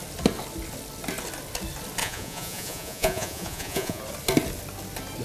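A long metal ladle scraping and knocking against a large aluminium pot as cooked chickpeas are stirred into frying onions and raisins. The knocks come at irregular moments over a steady sizzle.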